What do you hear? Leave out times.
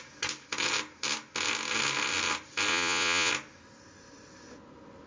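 Welding arc crackling as steel angle pieces are tack-welded to a smoker's cooking grate: about five short bursts.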